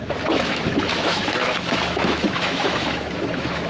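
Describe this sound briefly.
A boat's engine running steadily.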